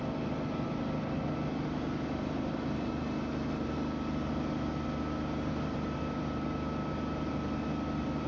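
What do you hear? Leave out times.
Helicopter running steadily, heard from inside the cabin: a constant engine and rotor drone with a steady high whine over it.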